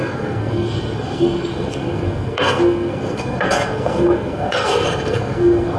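Three light, sharp clicks about a second apart, like a hand or ring tapping the ceramic mixing bowl while the salad filling is handled, over faint room noise with a low hum that comes and goes.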